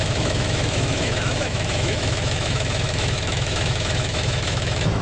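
John Deere 5045D tractor's three-cylinder diesel engine running at road speed, under a loud, even hiss of the rear tyre on wet asphalt. About five seconds in the hiss falls away, leaving mainly the engine hum.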